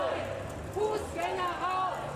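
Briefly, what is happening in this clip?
Several demonstrators' voices chanting and calling out slogans.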